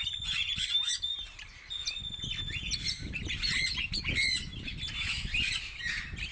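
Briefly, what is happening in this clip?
Caged red-rumped parrots calling: a continuous run of sharp chirps and squawks mixed with short, clear whistles held on one pitch.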